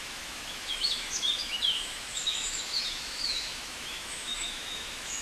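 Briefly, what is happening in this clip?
Many small birds chirping and twittering: a busy scatter of short, high calls and trills over a faint steady hiss.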